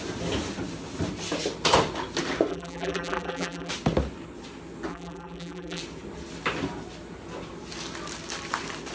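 Kitchen items being handled and set down on a counter: scattered light clatter and knocks, with sharper knocks about two and four seconds in.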